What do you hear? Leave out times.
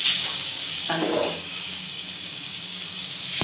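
Onion, potato, mangodi and tomato sizzling in a hot kadhai as a spatula stirs and scrapes.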